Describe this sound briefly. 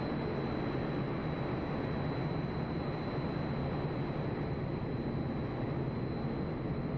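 A cereal-flake processing line running: a steady, loud mechanical rush and hum from the dryers and conveyors, with a thin high whine held throughout.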